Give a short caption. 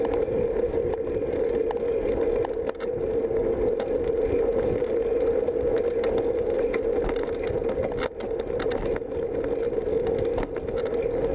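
Bicycle rolling along an asphalt bike path, heard from a bike-mounted action camera: a steady drone of tyres and riding noise, with scattered knocks and rattles from bumps in the pavement.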